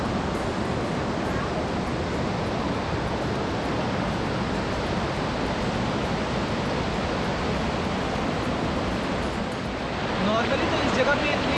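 Fast-flowing mountain river, swollen after rain upstream, giving a steady rush of water. A man's voice starts near the end.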